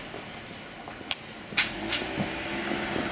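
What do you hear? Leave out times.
Steady road-vehicle running noise at a railway level crossing, broken by sharp knocks.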